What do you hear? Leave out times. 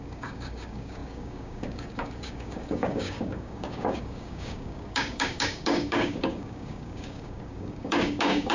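Claw hammer tapping a 3-inch wooden dowel pin through a table leg and frame corner, driving it to find the aligned holes. Light scattered knocks of the wooden leg being shifted into place come first.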